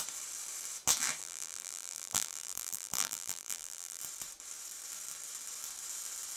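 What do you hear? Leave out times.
MIG welding arc on 304 stainless steel, fed with 1.2 mm 308L solid wire under 100% argon shielding gas at about 210 A, hissing steadily with scattered sharp crackles and pops.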